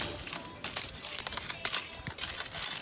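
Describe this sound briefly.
Beef grilling on a wire rack over embers.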